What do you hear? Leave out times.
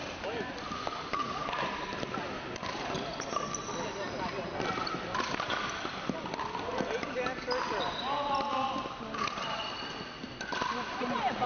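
Pickleball rally: repeated sharp pops of paddles striking the plastic ball and the ball bouncing on a hardwood floor in a large gym, over a steady background of people's voices.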